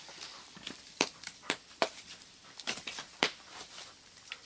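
Small wood fire of dry sticks crackling, with irregular sharp snaps and pops of dry wood, several a second at times.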